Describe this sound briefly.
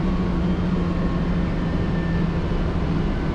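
Cabin noise inside a moving transit bus: a steady engine drone with road noise.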